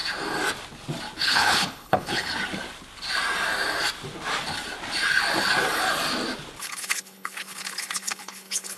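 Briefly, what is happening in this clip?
A hand plane shaving along the edge of a curved wooden handrail piece, in repeated scraping strokes.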